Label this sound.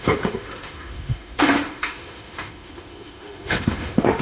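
metal tools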